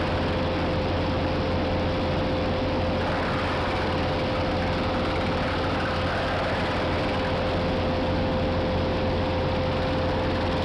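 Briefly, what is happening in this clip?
Wood-chip processing machinery running: electric motors and a belt conveyor carrying wood chips, a loud steady drone with a constant mid-pitched hum.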